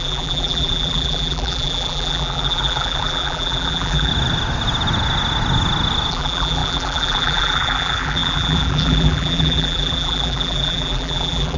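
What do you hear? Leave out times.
Insects trilling in one steady, unbroken high tone, over a constant low rumble.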